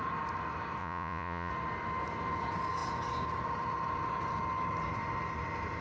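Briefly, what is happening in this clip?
Steady high-pitched turbine whine from an aircraft running on the airfield.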